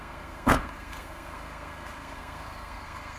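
Boot lid of a BMW 5 Series saloon being shut: one solid thud about half a second in.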